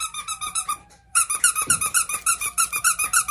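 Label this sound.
squeaky toy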